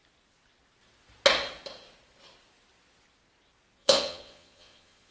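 Two sudden sharp knocks about two and a half seconds apart, each dying away within half a second; the first is followed closely by a smaller one.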